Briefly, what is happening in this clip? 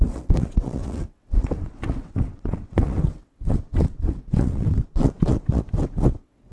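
Long nails scratching fast and hard through hair against the scalp.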